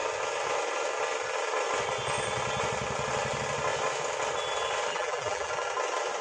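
Dhol-tasha drum troupe playing, a loud, dense and unbroken din of drumming.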